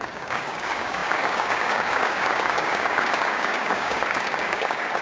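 A theatre audience applauding. The clapping swells over the first second or two, holds steady, and fades toward the end.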